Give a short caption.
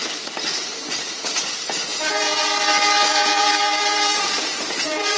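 CC 203 diesel-electric locomotive hauling a freight train toward the listener, its rumble and wheel clatter growing louder.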